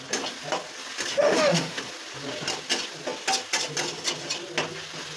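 A metal spatula scraping and knocking against an aluminium kadai as tomatoes are stirred into onion masala. It makes an irregular run of short, sharp scrapes and clinks, with one louder stroke about a second in.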